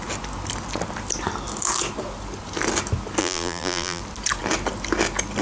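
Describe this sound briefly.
A person chewing food close to the microphone, with wet mouth sounds and many irregular sharp clicks.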